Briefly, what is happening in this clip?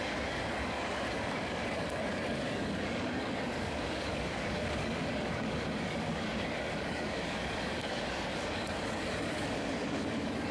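Canadian National mixed freight train rolling steadily past: a loud, continuous rumble and clatter of covered hopper cars' wheels running over the rails.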